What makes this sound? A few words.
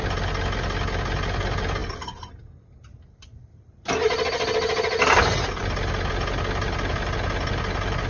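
truck engine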